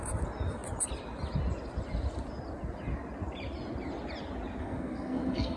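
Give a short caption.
Wild birds calling.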